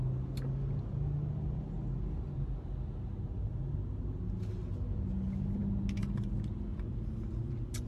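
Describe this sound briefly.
A car's engine idling, heard inside the cabin while the car stands at a traffic light: a low, steady hum.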